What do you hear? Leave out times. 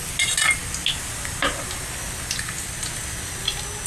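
Metal spatula clinking and scraping against a frying pan and a plate as fried pork chops are lifted out: a string of separate light clinks.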